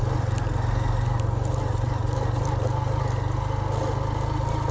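Motorcycle engine running steadily on the move, a constant low hum with no change in pitch.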